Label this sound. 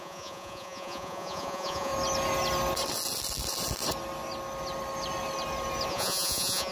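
welding arc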